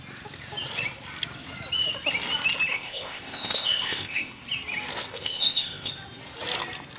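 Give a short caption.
Small snails' shells scraping and crunching as they are rubbed by hand against a rough stone slab, with a hen clucking and many short, high, falling chirps of birds.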